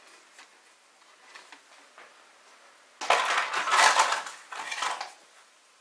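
Hands handling electrical wires in a grey plastic junction box: a few light clicks, then about two seconds of loud rattling and scraping of hard plastic and wire a little past the middle.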